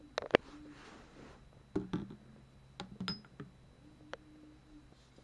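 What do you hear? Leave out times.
Scattered clicks and light taps of spice bottles, their caps and a small glass jar being handled while ground ginger goes into the jar.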